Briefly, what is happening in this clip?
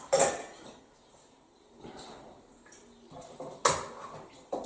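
Scattered short rustles and soft knocks of cloth and hands as a cat wrapped in a blanket is held down and its front leg handled.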